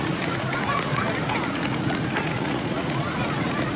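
Busy street ambience: traffic running steadily under a babble of voices, with scattered clicks and knocks.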